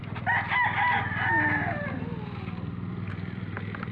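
A rooster crowing once, a long call starting about half a second in and trailing off downward around two seconds in, over a steady low hum.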